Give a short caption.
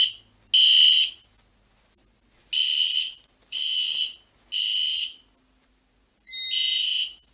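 Fire alarm horn of an Edwards (EST) Genesis horn strobe sounding the temporal-3 evacuation pattern: three short, high-pitched blasts, a pause.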